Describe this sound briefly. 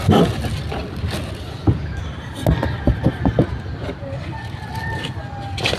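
A phone being handled and set down, its microphone picking up knocks and rubbing.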